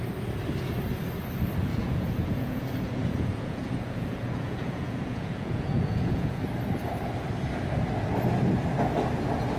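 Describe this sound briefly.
A BTS Skytrain electric train pulls into an elevated station and slows to a stop.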